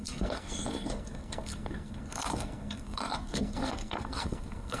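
People chewing and biting food, with irregular short crunches and clicks.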